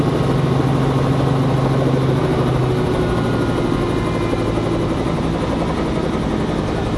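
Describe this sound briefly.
Helicopter engine and rotor running on the ground, heard from inside the cabin as a steady drone.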